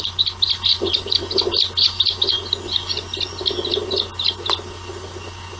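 Osprey calling: a rapid series of short, high chirps, about five a second, that stops about four and a half seconds in.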